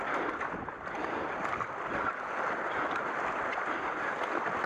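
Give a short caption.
Shallow river water rushing over riffles around a K1 racing kayak, with paddle blades splashing in and out.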